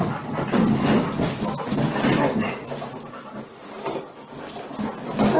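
A dog vocalizing excitedly in play as it jumps at a person, in short, irregular sounds, with a sharp one about two seconds in.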